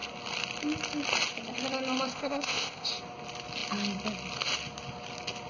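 Plastic gift wrapping crinkling and rustling in short spells as a present is unwrapped, with quiet murmured voices in between.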